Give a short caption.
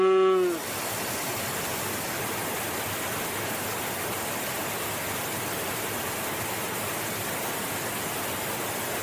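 Cattle mooing.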